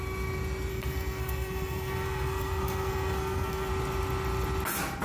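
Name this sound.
rice cake machine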